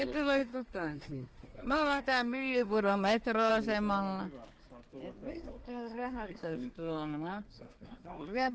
Myllypuron metroasema, Helsinki, Suomi - City Mission praising the Lord at the Metro Station
City Mission praising the Lord at the Metro Station.